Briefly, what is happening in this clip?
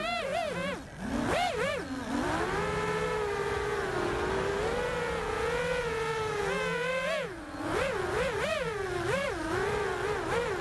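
Brushless motors of a 4S FPV racing quadcopter (DYS Storm motors on an iFlight R1 frame) whining, recorded on board, the pitch rising and falling again and again with the throttle.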